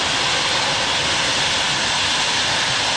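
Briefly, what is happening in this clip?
Express passenger train's wheels rolling past close by on the rails: a loud, steady rushing noise as it departs.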